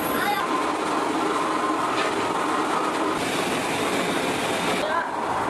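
Steady roar of rows of gas burners firing under black water-tank moulds, with the rumble of the workshop machinery and faint indistinct voices underneath.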